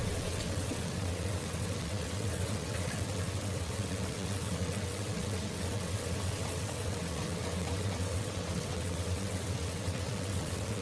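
Onion-tomato masala with cumin seeds sizzling steadily in hot oil in an aluminium pot, with a steady low hum underneath.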